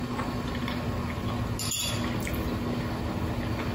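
A metal fork clinks faintly against a bowl about two seconds in, with a couple of lighter ticks after it, over a low steady hum.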